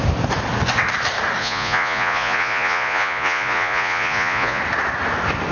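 Congregation applauding, the clapping starting about half a second in and dying away near the end, over a low rumble at the start.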